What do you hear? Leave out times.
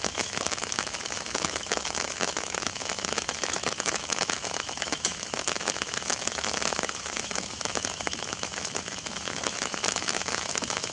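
Rain falling on an umbrella over the microphone, a dense crackle of drops.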